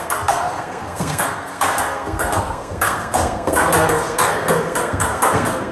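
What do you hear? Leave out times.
Table tennis rallies: the ball clicks sharply and irregularly off bats and tables, many hits in quick succession from more than one table.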